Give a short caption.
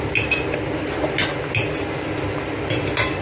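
Metal fork and spoon clinking and scraping against a plate while twirling spaghetti: about a dozen short, sharp clinks in irregular pairs and clusters.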